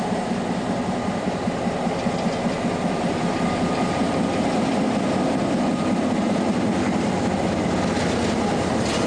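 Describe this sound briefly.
Tranz Rail DC-class diesel-electric locomotives running at close range.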